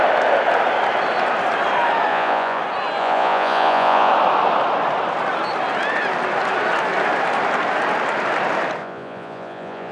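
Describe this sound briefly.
Large football stadium crowd applauding and cheering a substitution.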